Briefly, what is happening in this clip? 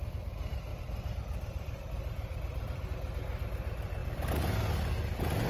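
Harley-Davidson Street Bob 114's Milwaukee-Eight 114 V-twin engine idling steadily.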